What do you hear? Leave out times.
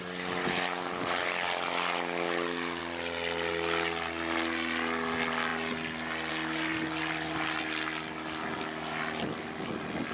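Small high-wing Cessna's single piston engine and propeller at climb power just after take-off: a steady, even-pitched drone.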